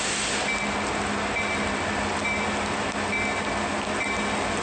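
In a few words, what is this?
diesel locomotive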